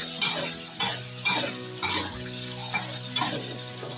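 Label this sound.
wok stirring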